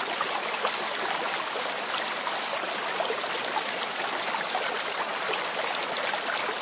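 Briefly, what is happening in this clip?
Steady sound of running water, like a flowing stream, with fine trickling and splashing detail that does not change.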